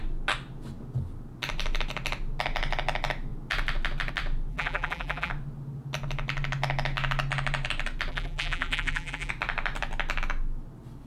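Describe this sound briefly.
Typing on a Zoom65 mechanical keyboard with stock FLCMMK Ice Mint linear switches in a foam-packed polycarbonate-plate build with GMK keycaps: runs of fast keystrokes with a deadened, "marbly" clack, broken by short pauses.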